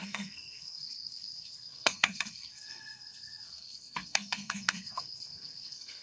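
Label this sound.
bamboo knocking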